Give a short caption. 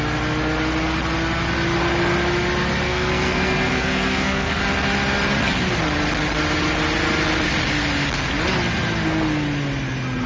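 Car engine heard from inside the cabin, driven hard around a track at full throttle to about 7,000 rpm.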